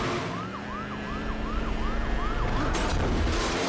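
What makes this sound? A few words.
siren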